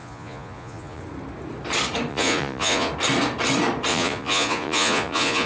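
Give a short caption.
Ratchet wrench with a 13 mm socket turning a fender bolt. There are a few scattered clicks.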